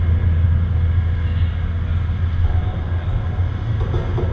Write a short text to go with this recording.
Nagranie zrealizowane mikrofonami kontaktowymi. Spacery Dźwiękowe w ramach pikniku Instytutu Kultury Miejskiej